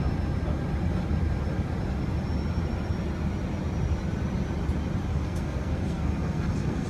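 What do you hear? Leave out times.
Steady noise of engines and airflow in an Airbus airliner's cockpit on final approach for landing, heaviest in the low end, with a faint high whine that wavers slightly in pitch.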